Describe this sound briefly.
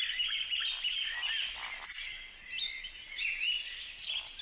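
Dense chorus of birds chirping, many short calls overlapping.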